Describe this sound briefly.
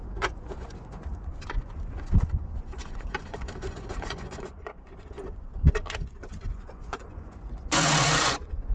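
Scattered metallic clinks and knocks of hand tools and metal parts being handled.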